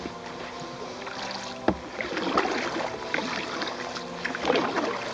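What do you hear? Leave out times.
Kayak paddle strokes splashing and dripping in calm water.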